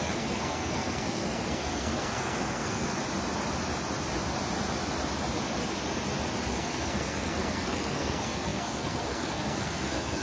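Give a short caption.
Fast river water rushing and splashing over rocks and small cascades, a steady rush.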